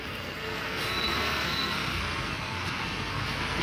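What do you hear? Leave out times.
Steady rushing street noise of distant road traffic, with wind rumbling on the phone's microphone.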